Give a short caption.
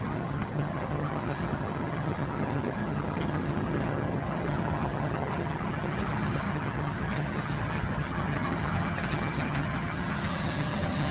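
Ride-on miniature railway train running along its track, a steady rumble and clatter of wheels on rails.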